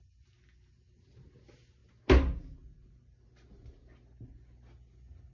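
A single loud thump about two seconds in, dying away over half a second, like a hatch or door shutting. Underneath, a faint steady low hum.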